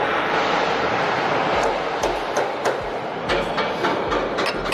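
Sharp metal taps and clicks from hand tools on steel fittings as a threaded rod and its pins are set into a support bracket. A few are spread out at first, then they come quicker near the end, over a steady workshop hiss.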